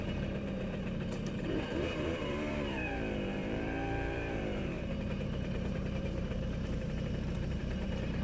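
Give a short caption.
Small vintage motorcycle engine running close by, idling and riding slowly, revving up and easing off several times.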